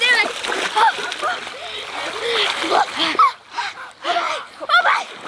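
Splashing as people wade and plunge into a cold creek, with repeated excited yells and whoops from children and an adult over the water.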